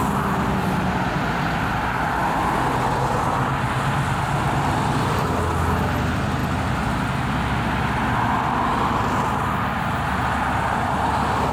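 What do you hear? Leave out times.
Road traffic passing close by: cars, a bus and trucks going past in a steady stream.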